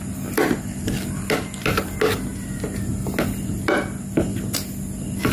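A person eating by hand: about a dozen irregular short clicks and smacks, over a faint steady low hum.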